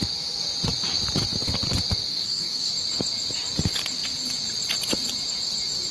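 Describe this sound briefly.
Steady high-pitched chirring of night insects, with scattered short clicks and taps over it.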